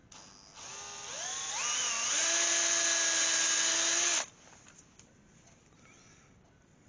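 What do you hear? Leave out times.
Electric hand drill with a small bit boring eye holes into a turned yew workpiece: four separate runs of its motor whine.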